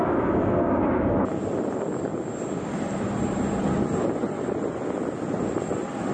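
Aircraft turbine running steadily on the apron: a dense rushing noise with a thin, high, steady whine. The sound shifts abruptly about one and a half seconds in.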